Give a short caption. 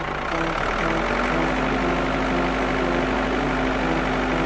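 Diesel engine of a JCB tractor started with the ignition key.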